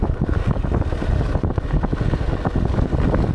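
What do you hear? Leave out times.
Wind buffeting the microphone over the rumble and rattle of an electric scooter ridden on a bumpy dirt track, with frequent short knocks as it jolts over the ground.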